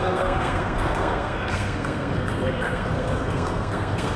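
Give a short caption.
Table tennis balls clicking now and then across a large hall.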